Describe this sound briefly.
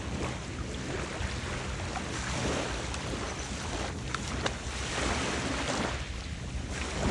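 Small waves washing onto a sand and pebble shore.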